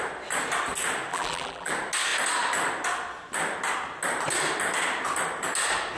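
Table tennis ball clicking off paddles and table in fast, irregular rallies, a few hits a second. A second table's rally overlaps the first.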